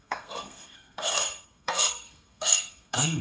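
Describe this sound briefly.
A kitchen knife scraping and tapping chopped herbs off a plastic chopping board into a frying pan, in about six short strokes.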